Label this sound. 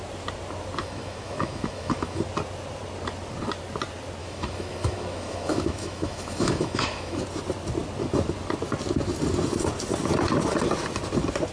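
deer antlers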